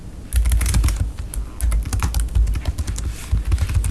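Typing on a computer keyboard: a run of quick, uneven keystrokes.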